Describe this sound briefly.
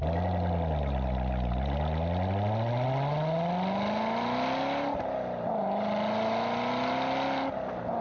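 C7 Corvette Stingray's LT1 V8 cold-starting through an AWE off-road X-pipe with the secondary cats removed.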